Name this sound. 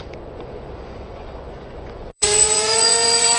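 RC plane motor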